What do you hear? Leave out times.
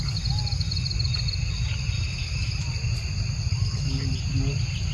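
A steady, high-pitched chorus of insects over a low, even rumble, with short chirps now and then.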